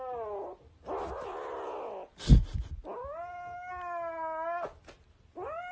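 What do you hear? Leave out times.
A cat yowling: three long drawn-out cries, the first sliding down in pitch, with a harsh, noisy stretch after the first.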